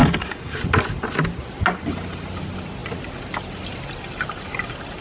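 A few sharp clicks and knocks in the first two seconds as the fuel cap and a plastic gas can are handled, then gasoline pouring faintly and steadily from the can into a push lawn mower's fuel tank.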